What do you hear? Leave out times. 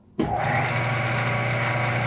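Two light clicks.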